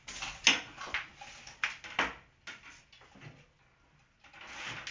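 Bundle of house-wiring cables being pulled through a ceiling conduit: irregular scraping and rustling strokes, with a short lull a little past the middle.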